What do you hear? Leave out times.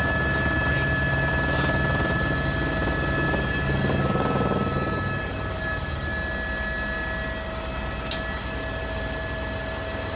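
Airbus H125 helicopter heard from inside the cabin.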